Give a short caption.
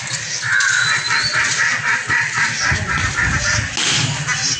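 Birds calling in fast, evenly pulsed runs, with a few sharp knocks.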